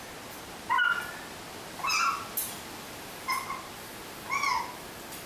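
African grey parrot making short squeaky calls, about one a second, each a brief bending note, with a sharp click partway through.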